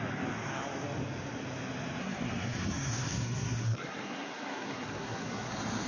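Police motorcycle engines growing louder as the bikes pass close by, cut off abruptly about three and a half seconds in; after that, steady city road traffic.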